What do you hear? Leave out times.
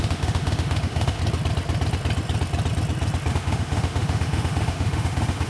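Harley-Davidson Sportster 72's 1200 cc air-cooled V-twin idling with a steady low pulsing beat while the bike waits at a stop.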